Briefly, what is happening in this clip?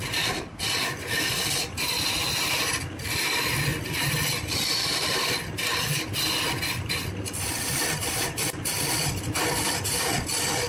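Wood lathe spinning a wooden blank while a hand-held turning chisel cuts into it: a continuous rasping, scraping shaving noise, broken by a few brief gaps.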